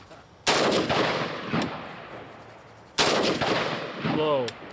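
Rifle fired three times, slow aimed shots about two and a half seconds apart, each a sharp report trailing off in a long echo; the third comes right at the end.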